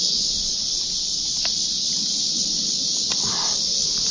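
Steady high-pitched drone of an insect chorus, with a couple of faint clicks about one and a half and three and a half seconds in.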